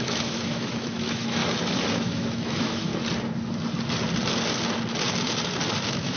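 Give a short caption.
Heavy rain pelting the car's roof and windshield in a severe thunderstorm, heard from inside the car as a dense, continuous patter of impacts, with a steady low hum underneath.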